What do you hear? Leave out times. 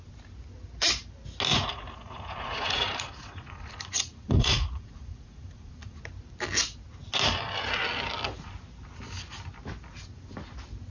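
Small-parts hand work with a hex driver.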